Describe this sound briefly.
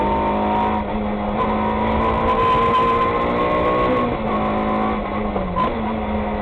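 Peugeot 106 rally car engine heard from inside the cockpit at stage speed, revs climbing and falling as it is driven hard.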